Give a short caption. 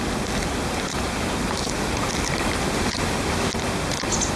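About a dozen short, sharp clicks and ticks at irregular intervals over a steady background hiss.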